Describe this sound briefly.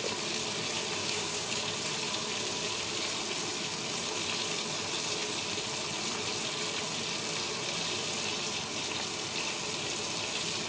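Breaded cutlets frying in oil in a pan, giving off a steady sizzle.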